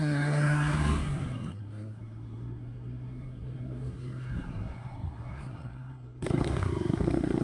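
Dirt bike engine revving hard as the rider takes a jump, then running at a steadier, lower note as the bike rides away. Near the end, a louder, close engine buzz cuts in abruptly.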